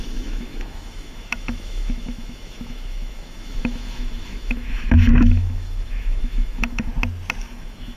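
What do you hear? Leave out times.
Snowboard sliding through deep powder snow, heard from the rider's action camera: a steady rushing swish with scattered sharp clicks.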